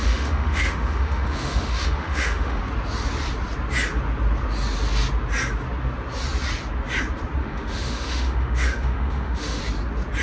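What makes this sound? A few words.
breathing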